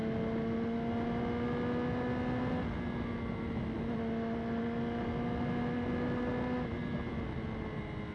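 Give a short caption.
BMW S1000RR's inline-four engine under way with wind rushing past.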